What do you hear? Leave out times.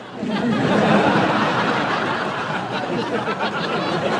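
Sitcom laugh track of a studio audience laughing.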